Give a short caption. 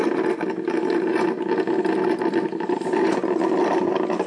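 Small drip coffee maker brewing: water boiling and gurgling up through the machine in a steady bubbling sputter.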